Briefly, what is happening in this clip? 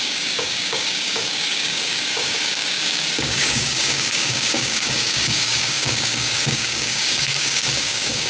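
Chopped onion sizzling in a very hot frying pan: a steady hiss with scattered pops and crackles.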